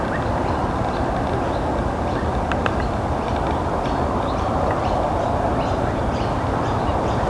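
Many birds calling: short high chirps scattered throughout, with one brief louder note about two and a half seconds in, over a steady background rush.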